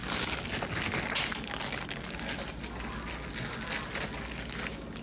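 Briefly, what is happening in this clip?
Crinkling and rustling with many small irregular clicks as carrots are added to a disposable aluminium foil roasting pan.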